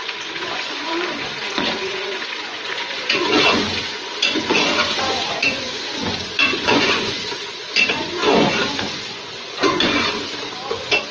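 Chicken pieces, onions and spices sizzling in hot oil in a pressure cooker pot while a metal ladle stirs them, scraping the pot in repeated strokes about every second, which come more often from about three seconds in. This is the bhuna stage, browning the chicken in the masala.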